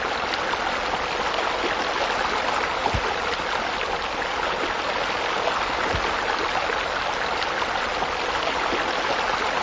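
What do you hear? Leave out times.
Steady rushing water, like a stream or a spillover falling into a pool.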